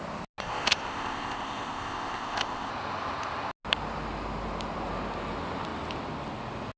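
Steady road-vehicle noise, broken into four short stretches by brief silent gaps, with a few sharp clicks.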